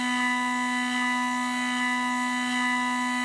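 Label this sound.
stepper motor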